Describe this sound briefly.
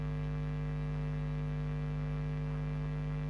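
Steady electrical hum: several constant tones held without change, with nothing else over them.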